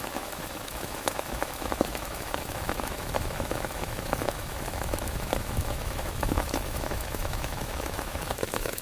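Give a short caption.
Heavy rain falling steadily on a tent and on wet grass and puddles, with many sharp drop hits throughout.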